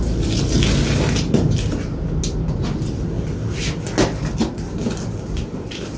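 Box cutter slitting the packing tape on a cardboard carton, then hands handling the cardboard box flaps, with rustling and scraping and a sharp click about four seconds in.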